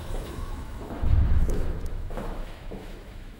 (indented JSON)
{
  "title": "Bibliothek des Zentrums für Antisemitismusforschung @ TU Berlin - Enter Bib des Zentrums für Antisemitismusforschung",
  "date": "2022-03-09 13:20:00",
  "latitude": "52.51",
  "longitude": "13.32",
  "altitude": "40",
  "timezone": "Europe/Berlin"
}